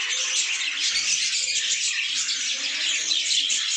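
A flock of caged budgerigars chattering continuously, a dense mass of small chirps and warbles.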